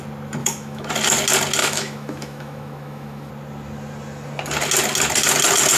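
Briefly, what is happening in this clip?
Sewing machine stitching a seam, a fast even patter of needle strokes.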